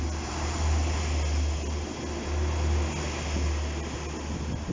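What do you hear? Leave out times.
Class 98 multi-purpose vehicle's diesel engine running as the train passes close by at speed.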